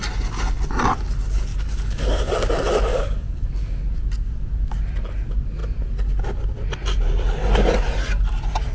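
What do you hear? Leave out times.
Paper packaging being handled and opened: scattered scrapes, rustles and light clicks.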